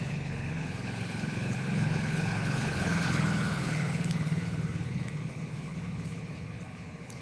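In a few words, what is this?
motor vehicle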